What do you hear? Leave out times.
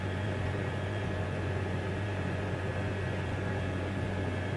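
Steady low hum and whir of the space station's cabin fans and equipment, with a few faint steady tones above it.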